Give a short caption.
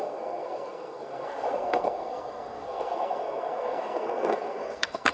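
Skateboard wheels rolling steadily over rough old tennis-court asphalt.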